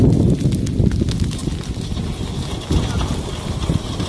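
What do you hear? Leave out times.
Burning reeds and dry brush crackling, with irregular small pops and clicks, over a steady rumble of wind buffeting the microphone.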